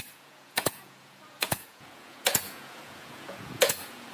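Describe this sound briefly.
Pneumatic nail gun firing repeatedly into old railway-sleeper wood, each shot a sharp snap.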